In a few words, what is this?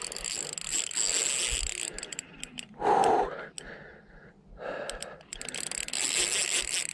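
fishing reel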